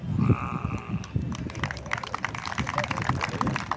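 A sheep bleats once, a held call of about a second, over low rumbling on the microphone; then a patter of scattered clapping.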